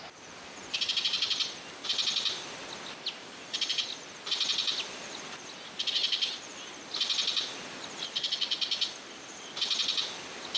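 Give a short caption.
Burmese shrike calls played as a trapping lure.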